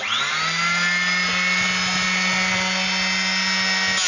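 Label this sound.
chop saw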